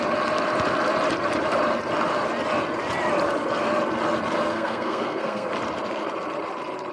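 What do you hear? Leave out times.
Sur-Ron X electric dirt bike's motor and drive whining steadily while riding, its pitch wandering a little with speed, over a rushing noise of wind and tyres on the dirt trail.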